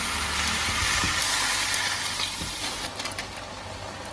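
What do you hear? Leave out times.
Prawns frying with chilli in a stainless wok, sizzling steadily, with a plastic spatula stirring and scraping.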